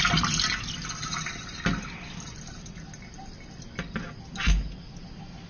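Stainless steel drain stopper being handled in a stainless steel sink: a metallic clatter with a short ringing rattle as it is lifted from the drain, then a knock about one and a half seconds in and another near the end as it is set down on the sink floor.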